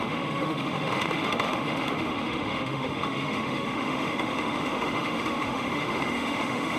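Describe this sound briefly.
Dune buggy's engine running steadily as it drives along a dirt track, with a few sharp knocks from the bumps along the way.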